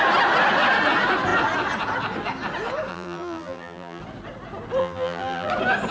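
Studio audience laughing, loudest at the start and dying down, then rising again near the end.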